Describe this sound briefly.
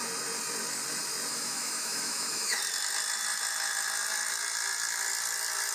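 DeWalt 20 V cordless impact driver driving a long lag bolt into stacked 2x4s, its impact mechanism hammering the bolt in steadily.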